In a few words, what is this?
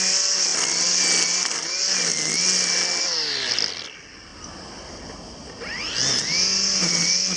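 brush cutter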